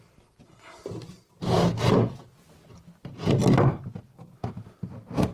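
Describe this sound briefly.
An OSB offcut being worked into a gap between OSB shelf boards: wood scraping against wood in a few drawn-out strokes.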